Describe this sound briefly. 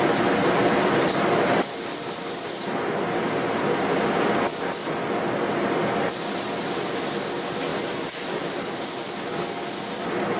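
Spray gun spraying wood finish (vinyl sealer or lacquer) in hissing passes.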